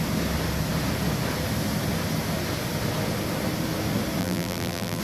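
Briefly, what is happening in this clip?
Car-wash pressure washer running: a steady hiss of water spray over a low motor hum.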